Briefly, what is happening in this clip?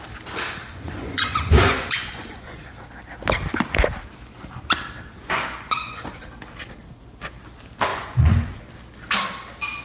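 German Shepherd puppy playing with a plush squeaky toy, squeezing out a string of sharp high squeaks.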